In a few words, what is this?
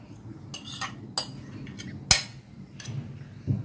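spoon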